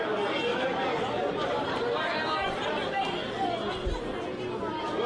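Indistinct chatter of several people talking at once in an audience, with no single clear voice.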